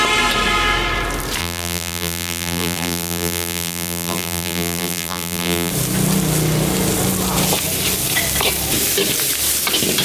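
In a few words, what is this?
wok stir-frying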